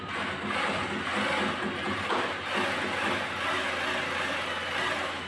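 Corded electric drill running under load, drilling into a partition for about five seconds, with a sharp click about two seconds in.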